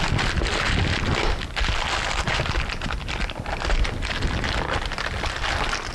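Plastic courier mailer bag being torn open and crumpled by hand, a continuous crinkling and crackling with sharp tearing rustles as the box inside is worked free.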